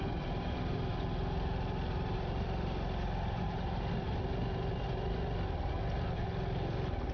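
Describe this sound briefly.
Honda CT125 trail bike's single-cylinder four-stroke engine running steadily under way, with the tyres rolling over rocks and gravel in a shallow creek bed.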